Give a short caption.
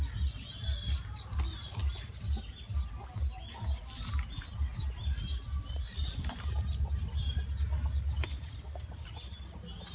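Birds chirping and calling over a low, fluttering rumble that buffets the microphone throughout.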